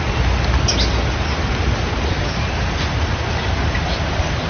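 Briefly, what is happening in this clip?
Steady low rumbling background noise with a few faint, short, high bird chirps.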